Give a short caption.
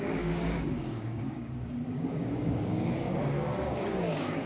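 IMSA sports racing cars passing one after another at speed, their engines revving loudly, with the pitch rising and falling as each car goes by.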